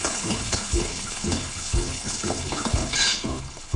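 Chopped onions sizzling as they sauté in hot oil in a kadai, stirred with a steel ladle. A regular beat of about two strokes a second with low tones runs underneath.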